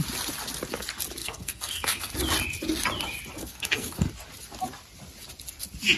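Nigerian Dwarf goat kids bleating in short calls, a few around the middle and a louder one near the end, over scattered soft knocks and rustling.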